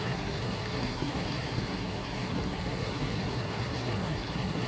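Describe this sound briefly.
Semi truck on the road in the rain: a steady drone of engine, tyres and rain.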